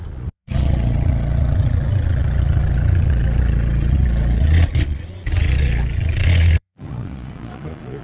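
Engine of an open-top International Scout running loud and low as it pulls away, with a brief dip and then a rise in revs toward the end. The sound starts and stops abruptly.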